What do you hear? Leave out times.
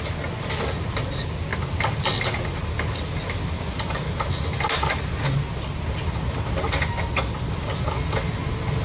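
Irregular small clicks and taps of plastic parts being handled inside a partly disassembled Epson L210 inkjet printer, around its print-head carriage.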